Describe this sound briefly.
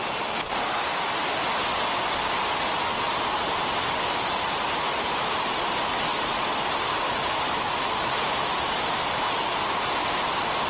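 Steady, loud rush of airflow and engine noise inside a B-52 Stratofortress's bomb bay in flight, with the bay doors open.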